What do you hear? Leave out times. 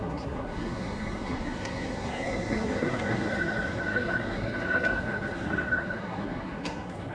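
Tatra KT4D tram running on street track over a steady rumble.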